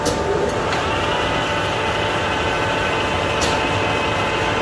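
Metal lathe turning slowly in low gear, a steady hum of its motor and gearing, while it winds a long steel rod around an old tailshaft into a spring. A few sharp ticks sound over the hum.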